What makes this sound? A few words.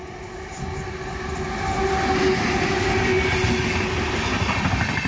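passenger train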